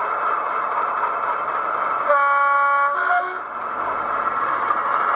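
Loksound XL v4.0 sound decoder in an O gauge diesel locomotive playing an idling diesel engine sound through its small speaker. About halfway through, the two-tone horn sounds: a first note of just under a second, then a short second note at a different pitch, after which the idle carries on.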